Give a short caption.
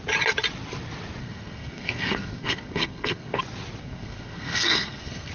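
Small brass methylated-spirit burner being handled.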